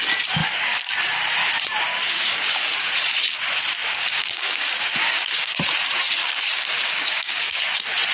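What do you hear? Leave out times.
Plastic packaging and bubble wrap crinkling and crackling as hands unwrap items from a cardboard courier box, with scattered sharp clicks and knocks.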